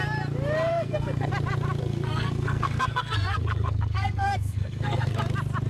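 Steady low engine rumble of a moving passenger vehicle, heard from inside its open-sided cabin, with women laughing and shrieking over it.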